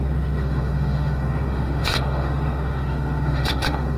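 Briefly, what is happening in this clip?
Vehicle engine running with a steady low hum while driving slowly. Sharp knocks cut through it.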